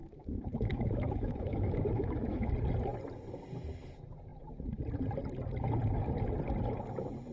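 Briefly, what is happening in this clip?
Scuba diver breathing through a regulator underwater: a brief hissing inhale.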